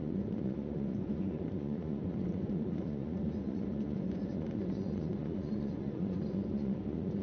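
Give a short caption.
Jet airliner heard from inside the cabin while it rolls along the runway: a steady, loud engine drone and rumble with a strong low hum that holds level throughout.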